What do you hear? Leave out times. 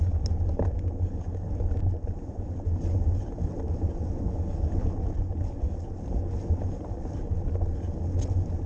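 Steady wind rumble buffeting the microphone of a camera carried on a mountain bike in motion, with faint scattered clicks.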